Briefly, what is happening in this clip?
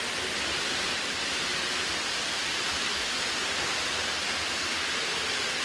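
Model train running along the layout track, a steady rolling whir.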